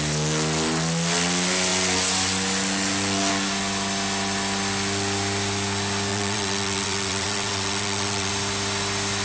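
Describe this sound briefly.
BMW F80 M3's twin-turbo straight-six through an Armytrix cat-back valvetronic exhaust, run on a chassis dynamometer.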